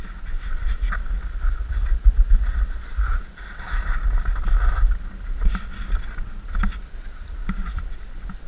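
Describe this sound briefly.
Skis sliding and scraping on firm, crusty snow in irregular swishing strokes, over a low wind rumble on the microphone.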